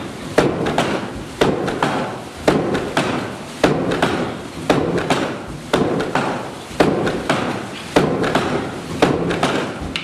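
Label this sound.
tilt hammer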